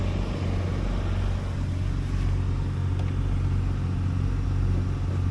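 Construction machine's diesel engine idling steadily, an even low hum.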